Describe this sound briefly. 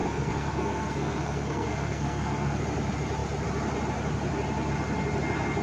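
Engine of a sand-piling rig running steadily, a continuous mechanical drone with a faint steady whine over it.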